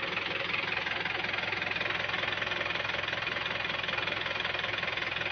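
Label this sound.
diesel engine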